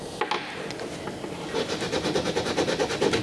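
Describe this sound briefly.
Steel wool scrubbing an old coin against a workbench in rapid back-and-forth strokes, rubbing the grime off it, with a couple of sharp clicks.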